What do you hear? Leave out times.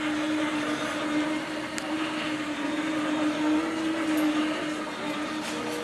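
Aethon TUG autonomous hospital delivery robot driving along a corridor: its drive motors and wheels give a steady low hum over a soft hiss.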